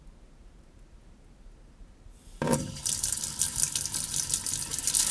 Sound effects > Objects / House appliances
Sink. water
Sink from kitchen Recorded that sound by myself with Recorder H1 Essential
Sink, Sink-Water, stream